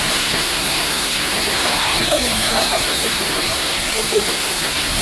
五峰旗瀑布, Jiaoxi Township, Yilan County - waterfall
waterfall, Tourists
Binaural recordings
Sony PCM D100+ Soundman OKM II